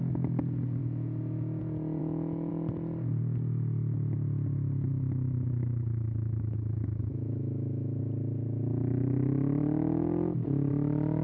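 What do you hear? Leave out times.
A 1993 Suzuki GS500E's parallel-twin engine running loud through a Takkoni slip-on exhaust with the dB-killer removed. It holds a steady pull.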